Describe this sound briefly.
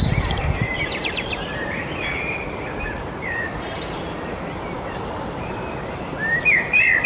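Woodland birdsong.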